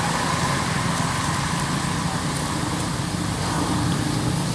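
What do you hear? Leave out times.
Steady low engine hum, like running motor traffic.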